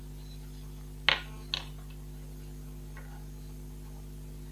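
A few small, sharp clicks, two close together about one and a half seconds in and fainter ones later, as a laptop's copper heatpipe heatsink and fan assembly is handled against the motherboard, over a steady low electrical hum.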